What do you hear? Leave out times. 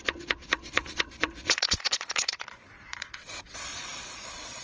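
Aerosol degreaser sprayed onto a marine diesel engine.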